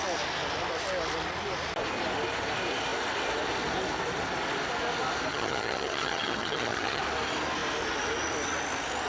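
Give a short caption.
Several stripped-down combine harvesters racing over a dirt track, their diesel engines running hard. The engine noise is loud and steady, with no break.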